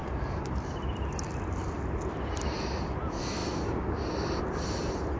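Steady low rumble of wind on the camera microphone, with scattered sharp ticks. From about halfway in, an animal gives a repeated high buzzy call, a little more than one a second.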